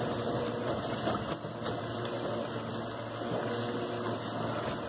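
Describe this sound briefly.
Electrolux LT15F top-loading washing machine in its agitation stage, the agitator churning clothes in soapy water. A steady motor hum runs under the sloshing water, with a few sharp splashes or knocks.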